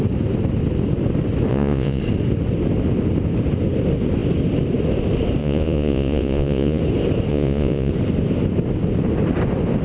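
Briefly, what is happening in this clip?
Wind buffeting the microphone of a camera carried by a cross-country skier gliding along a groomed track at speed.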